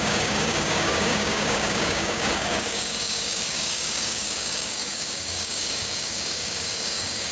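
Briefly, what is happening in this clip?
Plasma cutting torch of a gantry plasma table hissing steadily as it cuts through a steel dome.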